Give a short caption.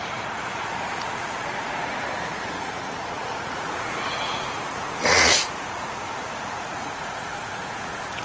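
Roadside traffic noise.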